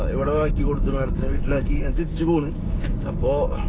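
A man talking inside a car cabin, over the car's steady low rumble.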